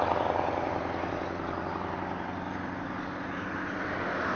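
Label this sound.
truck engine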